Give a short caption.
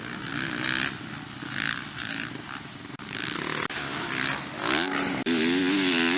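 Motocross motorcycles revving hard as they ride past on a dirt track, engine pitch rising and falling again and again.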